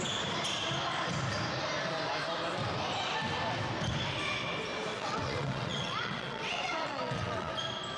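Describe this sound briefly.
Basketball bouncing repeatedly on a hardwood gym floor amid indistinct voices, echoing in a large hall.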